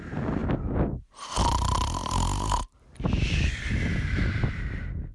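A long, loud, rasping burp in three drawn-out pushes, the second one longer than a second and the last over two seconds.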